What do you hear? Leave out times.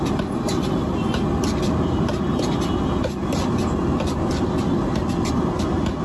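Metal spatula clinking and scraping against a large steel pan as a heap of spiced rice is stirred and tossed, in irregular sharp clicks over a steady low rumble.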